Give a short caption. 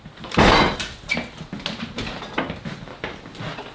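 A house's front door kicked in.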